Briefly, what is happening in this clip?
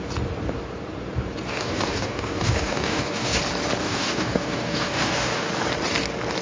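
Paper towel rustling and crinkling as small lead airgun slugs are handled and rolled in it.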